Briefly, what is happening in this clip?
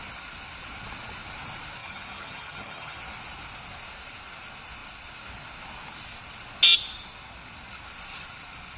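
Yamaha R15 V3's 155 cc single-cylinder engine pulling away from a stop.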